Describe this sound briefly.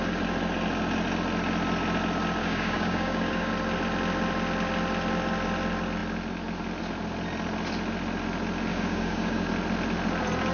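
TYM T25 compact tractor's three-cylinder diesel engine running at a steady speed while it works the front loader and grapple.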